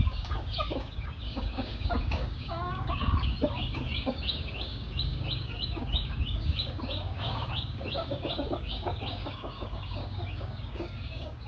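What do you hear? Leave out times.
Chickens clucking softly while foraging, over a continuous run of rapid, short, high-pitched chirps and a low steady hum.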